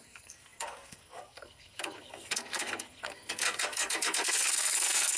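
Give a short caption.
Hand-crank winch on a Wood-Mizer LT15GO sawmill being cranked to pull a log up the loading ramps, its ratchet pawl clicking over the gear teeth.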